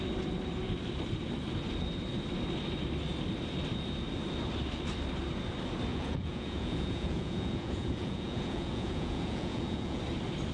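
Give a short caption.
Two trains running side by side, a steady loud rumble of locomotives and wheels on rail.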